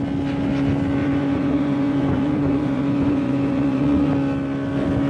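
Outboard or inboard engine of a small open runabout running at a steady pitch while the boat is underway at speed.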